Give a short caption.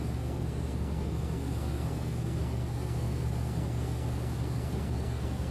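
Sakurajima car ferry's engines and propellers running in a steady low drone while the ship manoeuvres into its berth, churning the water under the bow.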